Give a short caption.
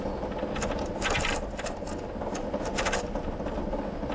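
Bicycle riding along a park road: a steady rolling rumble with a faint hum, and frequent irregular clicks and rattles from the bike over bumps.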